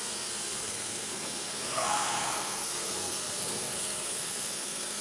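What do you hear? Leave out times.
ATC CNC wood router with a 9 kW HSD spindle, running with a steady hiss and hum.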